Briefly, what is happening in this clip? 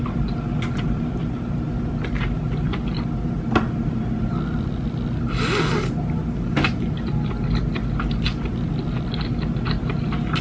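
A person slurping and chewing cold buckwheat noodles (naengmyeon).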